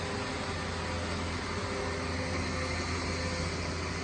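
Volvo EW210D wheeled excavator's diesel engine running steadily with a low hum while the upper structure slews around on its hydraulics.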